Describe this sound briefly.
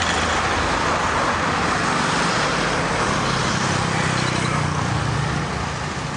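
Road traffic: motorcycle and car engines running close by, with a rough, rattling edge to the engine note.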